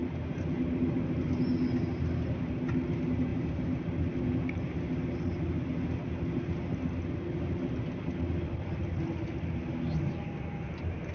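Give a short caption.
Coach bus engine and road noise heard from inside the passenger cabin while cruising.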